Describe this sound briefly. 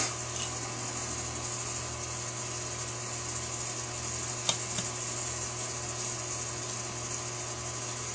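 Small metal clicks, taps and scrapes, scattered and irregular, from flat-head screws being fitted and driven into the secondary diaphragm housing of a Holley 4000 carburetor. They sit over a steady electrical hum.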